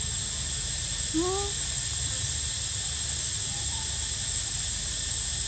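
Steady, high-pitched buzzing of insects, with a single short rising call about one and a half seconds in.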